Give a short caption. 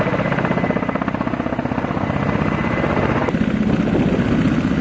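Kamov Ka-52 attack helicopter's coaxial rotors and turbine engines running, a dense steady thrum of rapid blade beats.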